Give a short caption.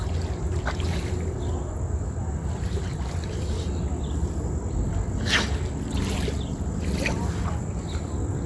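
River water lapping and sloshing at the shoreline in small waves, with scattered soft splashes over a steady low rumble.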